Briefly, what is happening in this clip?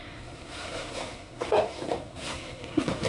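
Unpacking handling noise: plastic flower pots knocking and clattering as they are stacked and lifted, with the cardboard box's flaps and plastic wrapping rustling. Irregular knocks come throughout.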